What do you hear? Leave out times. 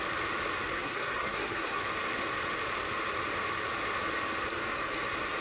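Steady, even hiss with a faint hum underneath, unchanging throughout and without distinct events.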